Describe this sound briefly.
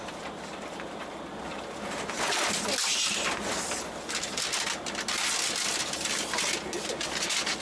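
Truck cab and body rattling and banging over an uneven road surface.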